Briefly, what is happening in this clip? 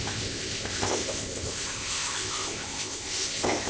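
Wooden spatula stirring and turning raw rice dusted with powdered milk in a nonstick frying pan over a gas flame, with a steady hiss and a few sharp knocks of the spatula against the pan.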